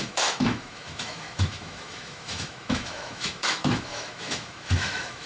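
Burpees on an exercise mat: repeated thuds and scuffs of feet and hands landing. Twice, about three seconds apart, a louder landing comes with a sharp rush of noise.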